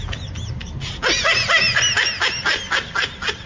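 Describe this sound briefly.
Rapid, high-pitched giggling laughter in two bouts.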